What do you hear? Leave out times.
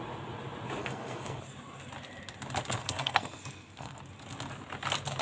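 Plastic alcohol markers clicking and clattering against each other in quick runs of light clicks as they are handled and sorted through.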